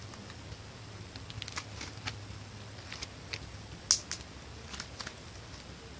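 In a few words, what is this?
slime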